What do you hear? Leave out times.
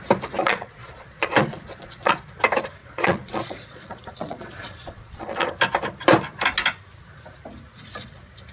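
Irregular clicks and knocks of hands working among hard plastic and metal parts in a car's engine bay while pulling out the clutch master cylinder.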